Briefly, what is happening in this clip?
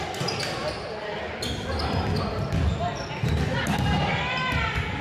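Volleyball match noise in a gym hall: balls being struck and bouncing on the hardwood floor in short sharp knocks, mixed with indistinct voices of players calling out.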